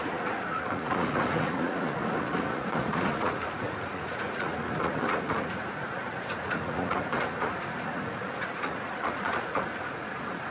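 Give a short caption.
Miniature railway carriage (12¼-inch gauge) running steadily along the track.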